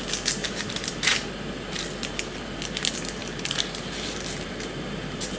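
Foil booster-pack wrapper crinkling and crackling as it is torn open by hand, a dense run of sharp crackles.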